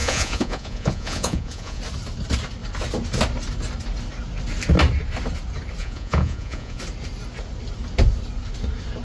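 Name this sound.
parts handling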